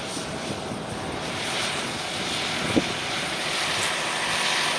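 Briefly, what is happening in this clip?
John Deere 6R 250 tractor's six-cylinder diesel running steadily under load as it pulls a reversible plough through the soil.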